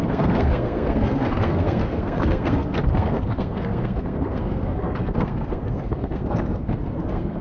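Military-style Jeep driving along a road: a steady mix of low engine and road noise with frequent small irregular knocks and rattles from the open vehicle.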